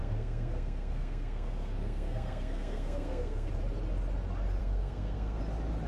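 Street ambience: a steady low traffic rumble with faint voices of passers-by.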